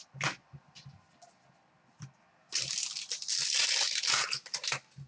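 Foil wrapper of a hockey card pack torn open and crinkled, a dense crackling rustle lasting about two seconds, starting near the middle. A few light taps of cards being handled come before it.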